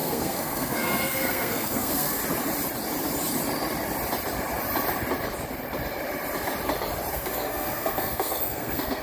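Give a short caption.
Metro train passing close by on a curved surface track, its wheels rumbling and clattering on the rails.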